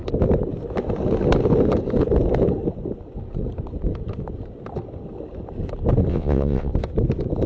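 Hurricane-force wind buffeting the microphone in heavy gusts over the rush of storm-surge water, with many sharp clicks and knocks scattered through. The gusts are strongest at the start, ease off in the middle, and rise again about five and a half seconds in.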